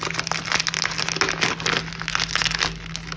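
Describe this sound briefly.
Silver foil and plastic candy wrappers being crinkled and peeled by hand.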